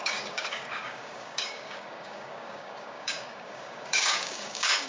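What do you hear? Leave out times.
Wagyu beef tenderloin cubes sizzling in fat on a steel teppanyaki griddle, with a knife tapping the steel.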